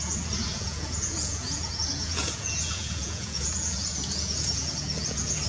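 Outdoor ambience dominated by a steady, high-pitched insect chorus over a low rumble, with a faint click about two seconds in.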